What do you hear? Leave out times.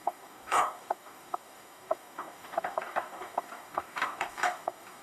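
Irregular small metallic clicks and taps from hands working the tool post and carriage of a metal lathe.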